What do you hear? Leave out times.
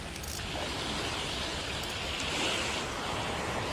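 Small waves washing and lapping onto a sandy shore, with wind buffeting the microphone in a steady low rumble.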